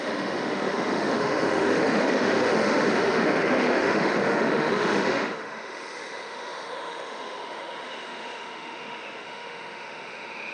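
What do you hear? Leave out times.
Aermacchi MB-339 PAN jet trainer's Rolls-Royce Viper turbojet whining as it taxis.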